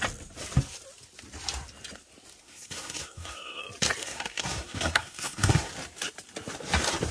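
Old boards and junk clattering and knocking as a steel wheel rim is dug out of a debris pile, with a sharp knock about half a second in.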